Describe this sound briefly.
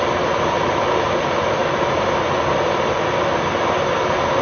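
Electric nail drill (e-file) running steadily with a slim cuticle bit, lifting the cuticle from the nail: an unchanging motor whine with several fixed pitches over a hiss.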